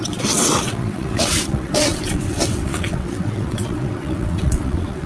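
Eating spaghetti close to the microphone: a slurp of noodles about half a second in, the loudest sound, then scattered wet chewing smacks.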